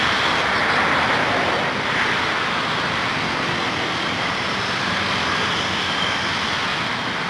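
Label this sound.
background noise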